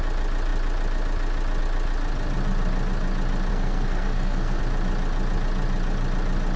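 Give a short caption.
Vauxhall Vectra 1.9 CDTi four-cylinder diesel engine idling steadily, with its new overrunning alternator pulley fitted.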